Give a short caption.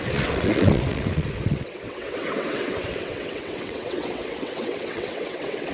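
Choppy, turbulent lake water splashing and rushing close by, with wind buffeting the microphone.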